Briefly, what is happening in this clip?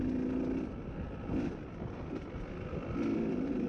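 Dirt bike engine under way on a trail, the throttle opened and closed in surges so the engine note repeatedly rises and falls.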